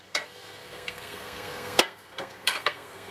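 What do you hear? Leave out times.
Metal spatula stirring and clanking against a large steel wok of fried fish pieces, with sharp clanks scattered through.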